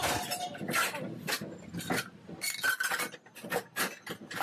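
Old kitchen vessels being handled and piled up, clinking and clattering in a run of sharp knocks, a few of them ringing briefly.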